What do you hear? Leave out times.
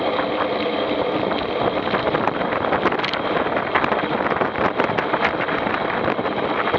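A vehicle engine running steadily under wind noise on the microphone, with many small knocks and rattles.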